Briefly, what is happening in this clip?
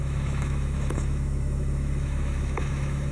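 Steady low hum inside a car's cabin.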